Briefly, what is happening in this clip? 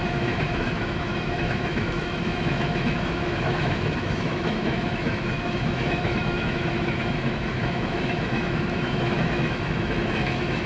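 Empty steel coal hopper cars of a freight train rolling steadily past, wheels running on the rails with a steady ringing tone in the noise.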